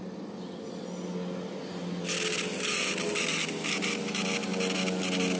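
Small electric motor of a homemade RC tractor whirring steadily. About two and a half seconds in, a rough, flickering hiss joins it and becomes the loudest part.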